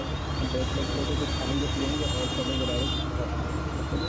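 Steady low engine and wind rumble of a ride through busy street traffic, with a person's voice over it and a few brief high tones.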